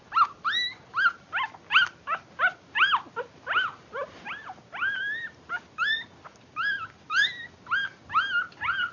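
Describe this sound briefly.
Newborn Cavalier King Charles spaniel puppies crying.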